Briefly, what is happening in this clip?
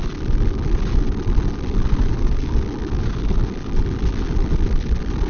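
Wind buffeting an outdoor camera microphone: a loud, gusty low rumble with no distinct events.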